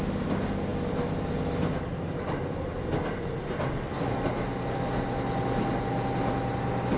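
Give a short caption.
A diesel railcar running along the line, heard from inside the carriage: a steady engine drone over rumbling wheels on the rails.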